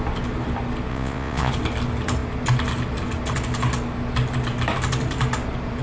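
Typing on a computer keyboard: quiet, irregular keystroke clicks, picking up about a second in, over a faint steady hum.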